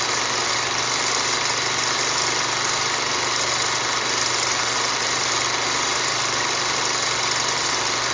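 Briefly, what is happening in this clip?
A steady, unchanging mechanical drone: a low hum under an even hiss, with no breaks or changes.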